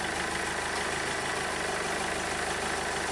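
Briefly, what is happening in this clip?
Car engine that has just started, after cranking on a weak battery that dips to about 8 or 9 volts, running at a steady idle.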